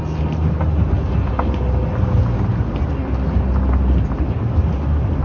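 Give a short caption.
Car driving slowly, a steady low engine and road rumble heard from inside the car, with a few faint clicks.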